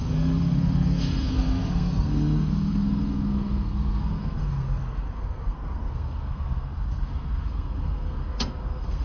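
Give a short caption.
Steady low rumble of a stationary vehicle's engine idling, heard from inside the cab.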